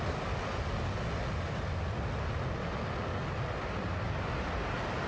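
New Shepard booster's BE-3 hydrogen-oxygen rocket engine firing in its landing burn: a loud, steady rumble with a hiss over it, which holds level without a break.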